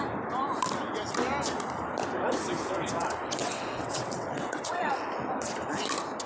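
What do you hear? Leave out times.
Pickleball rally: sharp pops of paddles hitting the hard plastic ball, a dozen or so spread irregularly through the stretch.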